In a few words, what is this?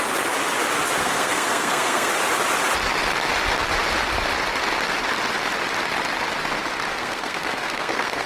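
rain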